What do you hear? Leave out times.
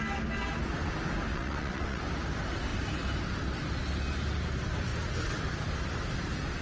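City road traffic.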